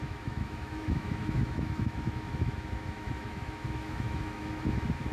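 Low, uneven rumbling background noise with a faint steady whine running through it.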